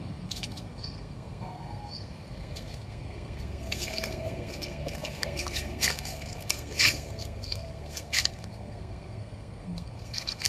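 Dry leaves and twigs crackling and rustling in quick clusters as cats move and paw at a small green snake on leaf-littered ground, densest in the middle and again near the end.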